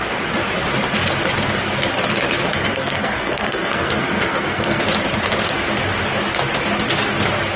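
Irregular light clicks and taps from fingers handling small magnetic bookmarks and their plastic packaging close to the microphone, over a steady background hiss.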